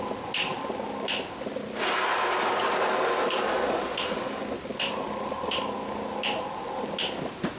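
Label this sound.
breathing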